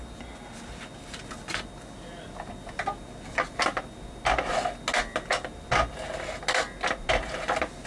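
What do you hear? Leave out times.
Tape runner adhesive applicator pulled across the back of a photo in several short strokes, each a brief clicking, scratchy zip.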